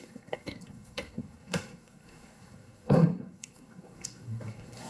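Kitchen handling sounds on a wooden board and metal salad bowl: a few light clicks and taps, with one sharper knock about three seconds in.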